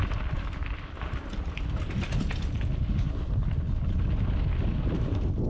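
Wind buffeting a helmet- or bike-mounted action camera's microphone as a mountain bike runs down a dirt trail, a heavy low rumble with scattered knocks and rattles from the trail.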